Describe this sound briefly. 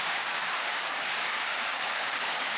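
Steady rain falling, an even hiss with occasional individual drops ticking louder.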